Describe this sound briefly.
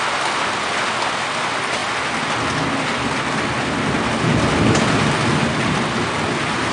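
Steady rain drumming on a corrugated metal roof and dripping from its edge, with low rumbles of distant thunder now and then.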